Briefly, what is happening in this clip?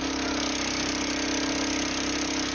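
Small petrol engine of a portable generator, fitted with a Thunderstorm tube, running steadily at constant speed with an even drone.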